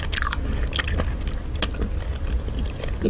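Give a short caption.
Close-miked biting and chewing of Nik-L-Nip wax bottle candy, with many irregular sharp snaps as the wax is bitten.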